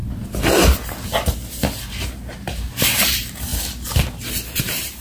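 Cardboard and paper of a fold-out CD digipak and booklet handled: soft rustling with scattered light clicks, and a louder rustle about half a second in and again around two and a half seconds in.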